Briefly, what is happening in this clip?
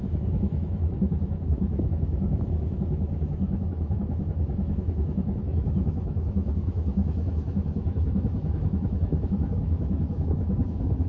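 A ferry's engines running steadily under way: a loud, unbroken low drone.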